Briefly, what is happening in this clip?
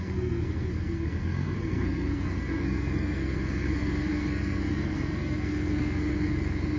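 Manitou MLT741-120 LSU telehandler's diesel engine running steadily while loading manure.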